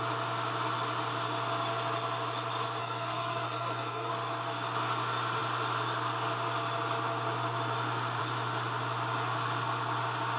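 Metal lathe running steadily with a constant motor hum while a tool cuts an internal groove in a spinning brass part. A high, thin whine joins in about half a second in and stops some four seconds later.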